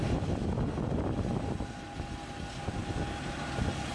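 Airport apron noise from a parked jet airliner and the ground equipment around it: a steady whine over an uneven low rumble.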